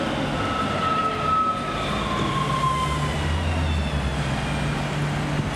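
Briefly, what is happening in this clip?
A Caen pneumatic-tyred guided tram (Bombardier TVR) pulling into a stop: its electric drive whines in several tones that fall in pitch as it slows, over a steady low hum.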